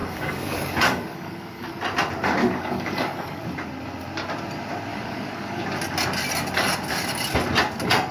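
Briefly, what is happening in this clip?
CAT 320C excavator, repowered with a Mercedes-Benz 366 six-cylinder diesel, running steadily under load as it digs.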